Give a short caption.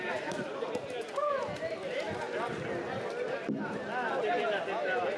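Several people talking at once in the background, no single clear voice.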